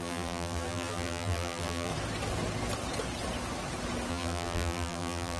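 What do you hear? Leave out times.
Steady rain falling.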